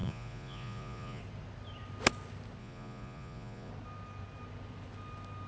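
A golf wedge strikes a ball off the fairway turf: one sharp crack about one and a half seconds in. Faint high beeps repeat evenly over a low steady hum.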